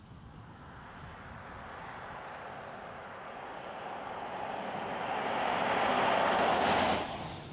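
A car driving past, its tyre and road noise building slowly over several seconds to a peak, then cutting off abruptly near the end.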